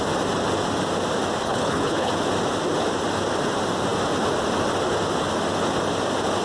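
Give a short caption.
Mutton karahi sizzling steadily in hot oil in the karahi pan, an even hiss.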